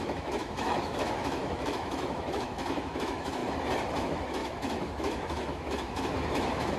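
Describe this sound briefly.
Coaches of an Indian Railways express passenger train rushing past at high speed: a loud rushing noise with a rapid, regular clatter of wheels over rail joints.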